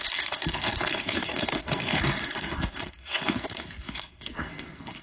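A Panini Prizm foil card pack crinkling and tearing as it is ripped open by hand, with many sharp crackles. The crackling thins out and fades after about three seconds.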